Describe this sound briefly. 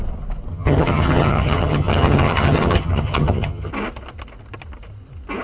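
A car ploughing off the road into deep snow: a loud rushing crunch of snow spraying and pelting against the car, with knocks and rattles, tailing off into scattered clicks and ticks.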